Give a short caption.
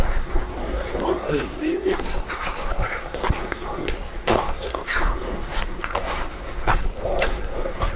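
Footsteps of a person walking on a gravel and cobbled street, steady and regular.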